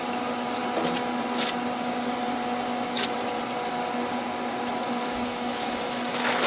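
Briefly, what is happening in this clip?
A 110-volt Lincoln MIG welder laying tack welds, two bursts of steady arc crackle and sizzle.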